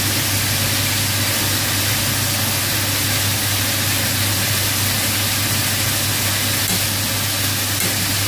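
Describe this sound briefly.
Marinated chicken pieces sizzling steadily in hot oil in a wok, over a steady low hum.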